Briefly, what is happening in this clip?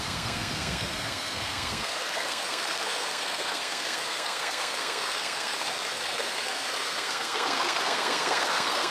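Mountain stream running over boulders, a steady rush of water.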